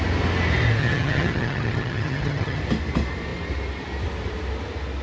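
JR Shikoku 1500 series diesel railcar pulling out, its engine running under power with a steady low hum. Two sharp clicks come about three seconds in, and the sound dies away near the end.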